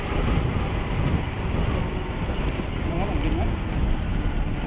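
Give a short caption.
Wind buffeting the microphone while riding a motorbike at speed, with engine and road noise underneath as a dense, steady rush.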